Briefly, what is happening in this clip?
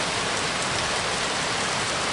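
Steady rain falling: an even hiss with scattered faint ticks of single drops.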